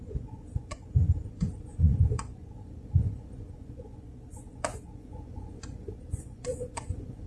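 Several faint, sharp clicks of a laptop's pointer buttons, spread irregularly over the seconds, among a few soft low thumps.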